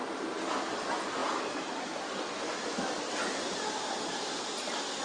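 Steady, even machinery noise of a car assembly hall, with conveyors and line equipment running.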